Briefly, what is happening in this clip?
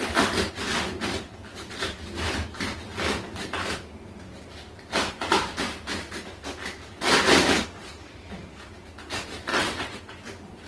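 Short, irregular rubbing and rustling noises from a person moving barefoot on an inflatable rubber balance disc, with no steady rhythm.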